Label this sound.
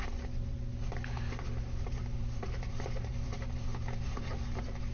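baseball cards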